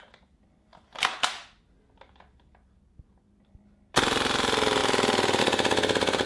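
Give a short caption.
Marusan Type U gas blowback micro-Uzi replica: a few sharp mechanical clacks.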